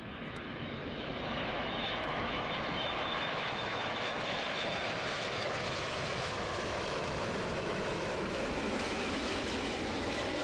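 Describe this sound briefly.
Jet airliner engines heard as the plane passes close.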